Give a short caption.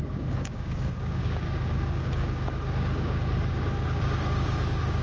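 Canadian Pacific diesel freight locomotives approaching and passing, their engine drone growing steadily louder as the train nears, with the rumble of a double-stack intermodal train behind them.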